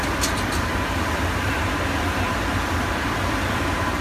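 Steady low rumble of harbour noise beside the berthing ship, with a few faint clicks about half a second in.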